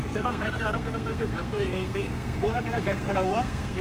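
A man talking, with a steady low vehicle rumble underneath.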